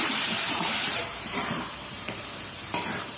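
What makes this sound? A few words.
frying food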